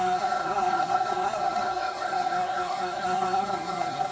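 24-volt DC drill motor spinning a CD at high speed, a steady whine with several tones.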